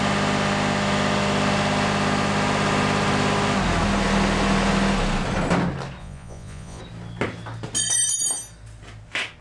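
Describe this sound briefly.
Ford GT75 garden tractor's three-cylinder diesel engine running steadily while it is driven.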